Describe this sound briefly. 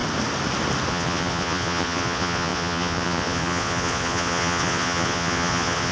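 Heavy tropical downpour: a steady hiss of rain pouring onto the road and surroundings.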